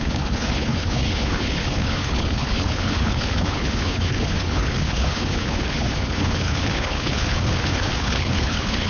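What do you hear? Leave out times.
Rain hitting a moving car's windshield and body, heard from inside the cabin, over a steady low rumble of road and engine noise.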